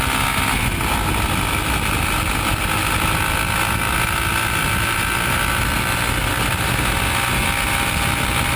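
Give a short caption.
Yamaha Ténéré 250's single-cylinder engine running at road speed, heard from low by the rear wheel over steady tyre and road noise.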